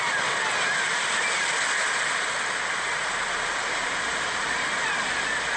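Steady hiss of sea waves washing on a beach, with a few short chirps in the first second.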